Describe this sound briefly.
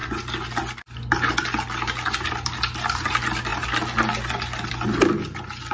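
An egg being beaten into a liquid yeast-and-sugar mixture in a plastic mixing bowl: quick, continuous scraping and clicking of a utensil against the bowl, with the liquid sloshing.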